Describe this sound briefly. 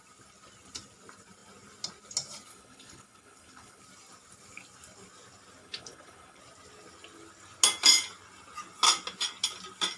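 Patties shallow-frying in hot oil in a nonstick pan, a steady sizzle, with metal tongs clicking and scraping against the pan as they turn the patties.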